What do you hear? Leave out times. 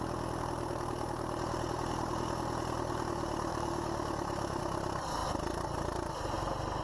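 Caterpillar D7E bulldozer's diesel engine running steadily close up while the dozer pushes a blade-load of dirt.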